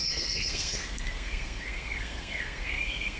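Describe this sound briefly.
Many wild birds singing and calling, short chirps overlapping throughout.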